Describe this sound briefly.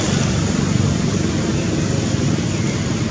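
Steady low outdoor background rumble.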